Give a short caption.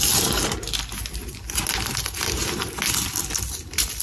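Bare hands crushing and crumbling blocks of gym chalk, some dyed, in a pile of chalk powder: a dense, irregular crunching and crackling with many small clicks as pieces break.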